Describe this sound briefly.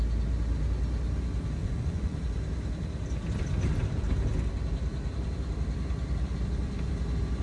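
Truck engine and road noise, a steady low rumble that swells louder a few times.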